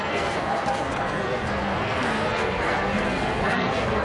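Chatter of several people talking over the general hubbub of a busy market, with a few faint light clicks.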